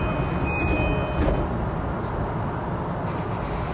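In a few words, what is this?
train door chime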